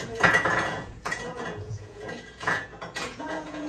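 Dishes and cutlery clattering and clinking, a run of sharp knocks with brief metallic ringing.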